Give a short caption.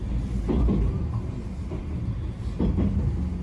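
Izukyu 2100 series electric train running, heard inside the front car.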